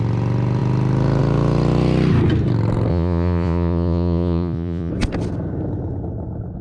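Motorcycle engine accelerating hard, rising in pitch, with a brief dip about two seconds in as it shifts up, then climbing again. It eases off about four and a half seconds in and fades away, with a single sharp click shortly after.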